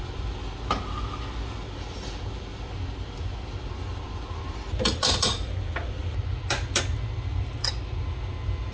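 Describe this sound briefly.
An egg being cracked for an egg wash.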